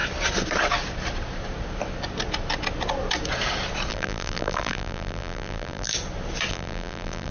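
Scissors snipping paper in a few faint, scattered cuts.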